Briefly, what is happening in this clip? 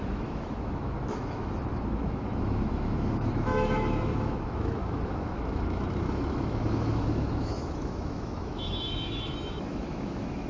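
Steady rumble of city road traffic.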